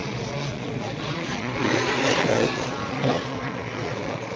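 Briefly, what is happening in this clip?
Off-road motorcycle engines revving, rising and falling.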